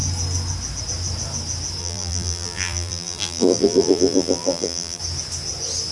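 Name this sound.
chicken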